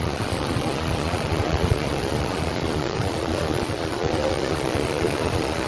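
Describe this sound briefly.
Muddy floodwater rushing down the stepped stone overflow weir of a lake in flood: loud, steady pouring water.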